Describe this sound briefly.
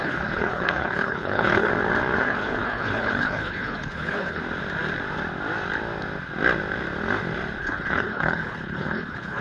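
Onboard sound of a KTM off-road motorcycle's engine running and revving up and down on a slow trail climb, with other dirt bikes close ahead, plus rattling and clatter from the bike.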